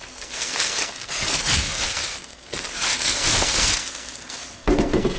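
Clear plastic bag crinkling and rustling as a hard plastic carrying case is handled inside it, then a sudden knock near the end as the case is set down on a worktop.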